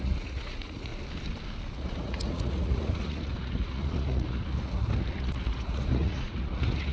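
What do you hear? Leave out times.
Wind rushing over an action camera's microphone as a hardtail mountain bike rolls along a gravel track, with a steady low rumble from the tyres and frequent small knocks and rattles from the bike over the rough surface.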